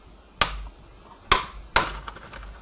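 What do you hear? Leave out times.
Scattered sharp plastic clicks and snaps, about six.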